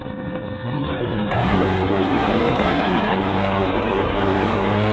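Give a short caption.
Wind rushing over the onboard camera of a Multiplex Cularis electric glider in flight.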